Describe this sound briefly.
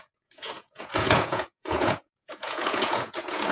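Plastic packaging bags crinkling and rustling as they are handled and torn open. The sound comes in repeated bursts.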